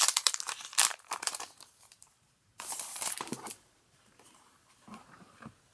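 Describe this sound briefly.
Stiff clear plastic sleeve crinkling and rustling as paper sheets and photo cards are slid out of it, in three short bursts of handling.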